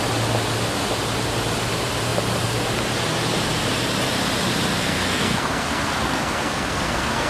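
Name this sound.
ambient noise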